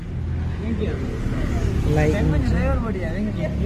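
People talking over a steady low rumble of a vehicle engine running.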